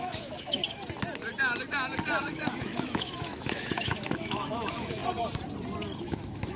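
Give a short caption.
Many overlapping voices of basketball players and onlookers calling and shouting during play, with scattered sharp knocks of the ball bouncing and footsteps on the outdoor court.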